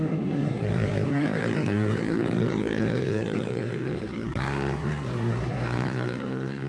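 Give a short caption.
Several small pit bike engines revving at once, their pitch rising and falling over and over as the riders open and close the throttle through the turns.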